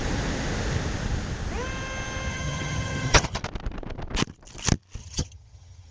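Onboard sound of an RC Dynam A-10 foam jet crashing. First comes air rush and electric ducted-fan noise, with a whine that rises about one and a half seconds in and then holds. About three seconds in there is one sharp, loud impact, followed by a string of smaller cracks and knocks as it tumbles, then a faint low hum.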